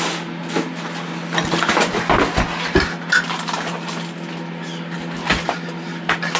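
Small hard parts clinking and knocking as they are picked up and handled, busiest around two seconds in, over a steady low hum.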